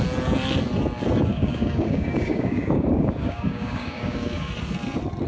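Two-stroke gasoline engine and propeller of a 3D aerobatic RC airplane running at high revs in flight. Its pitch climbs at first and then holds fairly steady.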